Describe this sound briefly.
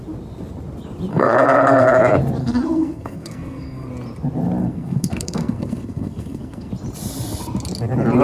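Zwartbles sheep bleating repeatedly.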